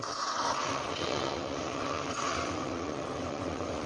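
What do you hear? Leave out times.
Steady machine hum of a metal workshop.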